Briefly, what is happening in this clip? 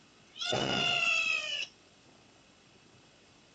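A black-and-white kitten meowing repeatedly.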